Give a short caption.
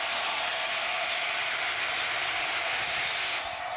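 A4 Pacific steam locomotive No. 60007 Sir Nigel Gresley letting off steam.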